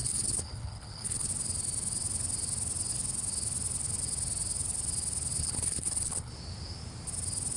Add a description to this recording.
Recorded in Summer of 2014, this is what I believe to be some type of large cricket, but hopefully somebody can identify the sound for me? It was captured on a dark, desolate dirt road outside of Romeo, MI, at around 10:30 pm with calm conditions. I used a Tascam dr-07 and a tripod, leaving the mic aimed right at the creature, just past the ditch on the side of the road.